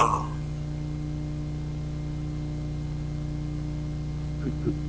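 Steady electrical mains hum in the microphone's sound system, with a short breathy vocal sound just after the start and two faint short sounds near the end.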